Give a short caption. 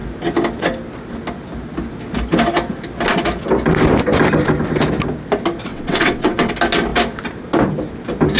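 Scattered clicks, knocks and rattles of hands and tools working wiring and banana jacks loose from an oscilloscope's sheet-metal chassis, coming in irregular busy spells, with a few short pitched squeaks among them.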